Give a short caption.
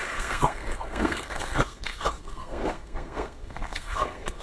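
Close-miked crunching and chewing of shaved ice dusted with matcha powder, a dense, continuous run of crisp crunches as the ice is bitten and chewed.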